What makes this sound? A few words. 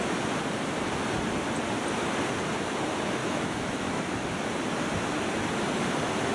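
river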